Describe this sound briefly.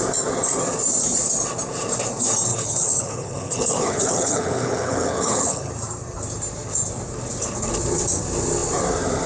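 Oxy-acetylene torch flame hissing steadily as it melts aluminium filler into a worn, oversized wheel-hub bearing seat, with many scattered sharp clicks and crackles.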